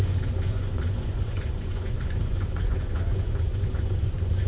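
Steady low drone of the Sundarban 10 river launch's engines, heard inside a passenger cabin while the ship is under way, with a few faint clicks of crockery.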